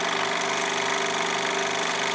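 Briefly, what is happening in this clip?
Home-movie film projector running: its motor whirring steadily under a fast, even rattle from the film-advance mechanism.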